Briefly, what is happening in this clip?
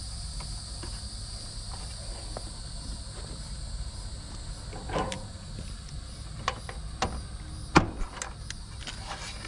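Steady, high-pitched cricket chirping, with scattered clicks and knocks of a wire being moved and terminals handled in an air conditioner's control wiring.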